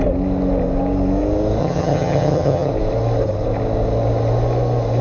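Off-road 4x4's engine running hard as it drives a muddy forest track, heard from inside the cabin, its revs rising and falling as the driver works the throttle.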